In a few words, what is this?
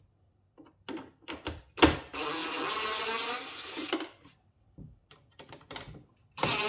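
impact driver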